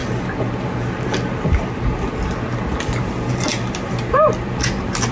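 Close-miked eating sounds: chewing, with scattered sharp clicks and crunches. A brief rising-and-falling squeak comes near the end.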